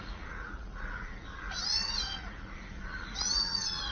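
Young kittens mewing: thin, high-pitched mews, one clear about two seconds in and another near the end, with fainter calls between.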